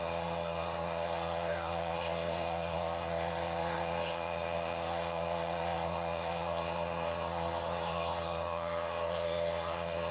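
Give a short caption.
A steady, unchanging hum with many overtones.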